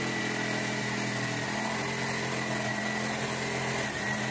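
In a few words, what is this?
jigsaw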